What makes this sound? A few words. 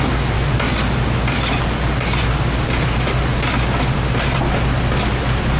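beading wire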